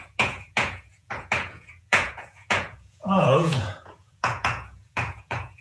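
Chalk on a blackboard during handwriting: an uneven run of short, sharp taps and scrapes as each letter is struck, with brief gaps between words.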